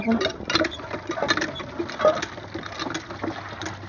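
Water running from a pipe into a plastic basin as raw chicken pieces are washed by hand, with irregular splashes and clicks over a low, steady hum.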